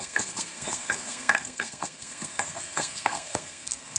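Stone pestle grinding garlic and whole spices in a volcanic-stone molcajete: irregular gritty scrapes and clicks of stone on stone.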